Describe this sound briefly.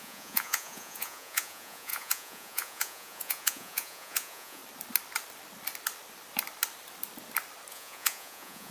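Soldering iron and solder wire working joints on a circuit board.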